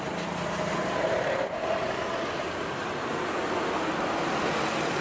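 Roadside traffic noise: a steady wash of road sound with a motor vehicle passing, its engine heard most in the first half.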